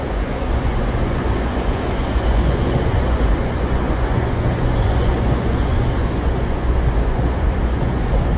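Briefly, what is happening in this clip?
Two coupled TransPennine Express Class 185 diesel multiple units running along the platform and past close by.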